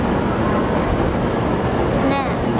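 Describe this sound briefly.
E5 series Shinkansen cars sliding past the platform as the train pulls out, a loud steady rush of wheels and running gear.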